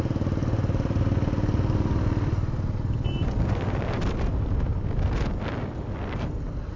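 Motorcycle engine running steadily while under way, heard from the rider's own bike, easing off slightly about five and a half seconds in. A short high beep sounds about three seconds in.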